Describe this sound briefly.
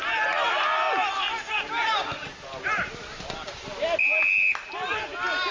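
Indistinct shouting from players and spectators at an Australian rules football match, voices overlapping throughout.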